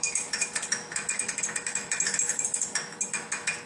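Glass stirring rod clinking rapidly against the inside of a glass beaker as a salt sample is stirred in water, a quick run of small ringing clinks that thins out near the end.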